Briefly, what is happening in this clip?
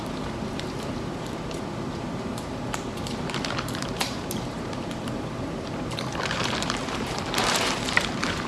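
Sauce-coated crawfish and crab shells being cracked and peeled by hand, with wet squishing and crinkling of the plastic boil bag, in scattered clusters of small clicks and crackles.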